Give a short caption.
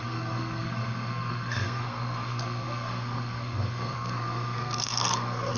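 Crisp crunching of fried crablets.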